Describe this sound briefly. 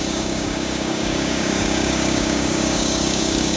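Single-stage snow blower's small gasoline engine running steadily under load while the auger throws snow out of the chute, with a steady rush of noise over the engine note.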